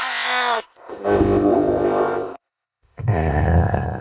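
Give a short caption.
A run of four animal calls: a short cry with a wavering pitch, a rasping growl.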